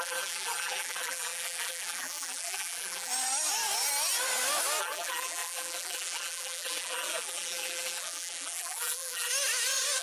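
Several 1/8-scale nitro RC buggies' small two-stroke glow engines racing, their overlapping high-pitched notes constantly rising and falling as they rev and throttle off.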